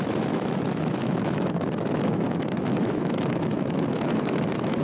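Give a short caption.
Wind rushing over the microphone of a camera held out of a moving car's window, mixed with road and traffic noise.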